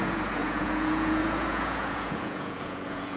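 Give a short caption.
Schweizer S-269 light helicopter flying low overhead: a steady drone of its piston engine and rotor with a held engine note.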